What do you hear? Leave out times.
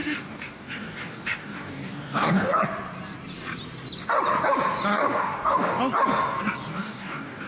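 A Malinois-type dog barking.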